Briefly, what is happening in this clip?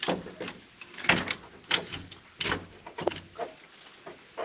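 Ratchet strap being released from a loaded trailer: a string of sharp clicks and clacks of the ratchet buckle and webbing.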